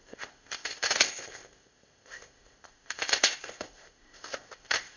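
Paper hole punch crunching through paper to make a decorative edge: short clusters of crisp clicks, about a second in, around three seconds in and again near the end.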